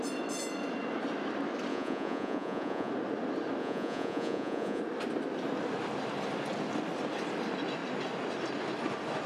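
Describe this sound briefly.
Streetcars running on street track.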